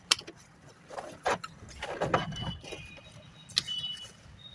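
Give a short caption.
A few light clicks and short rustles of hands handling a wiring connector and harness inside an open car door.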